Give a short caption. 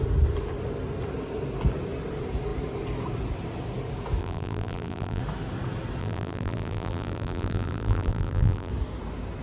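Insects, crickets by the sound of it, chirring steadily at one high pitch.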